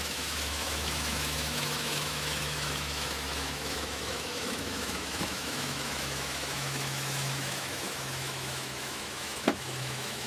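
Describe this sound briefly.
N gauge model trains running on the layout's track: a steady hissing rush of wheels on rail with a low, wavering motor hum.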